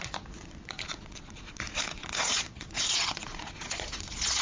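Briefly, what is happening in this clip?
A paper sticker packet being torn open and crinkled by hand, in a run of short, irregular rips and rustles with small sharp crackles.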